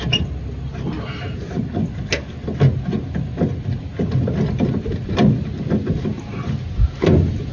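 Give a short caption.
Hand work on a brake master cylinder: irregular clicks and knocks of tools and metal parts being handled, with a few short squeaks.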